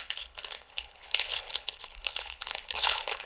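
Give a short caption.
A Pokémon Rebel Clash booster pack's foil wrapper being torn open and crinkled by hand.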